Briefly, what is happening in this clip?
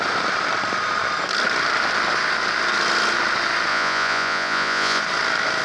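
Harley-Davidson Electra Glide's air-cooled V-twin engine running under way, heard with heavy rushing wind on the microphone.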